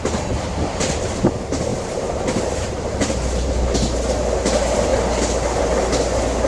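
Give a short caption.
Train running along the track.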